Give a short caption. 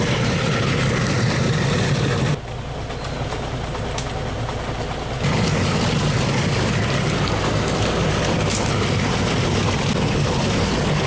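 Engine of a water pump running steadily while it pumps out a fish pond.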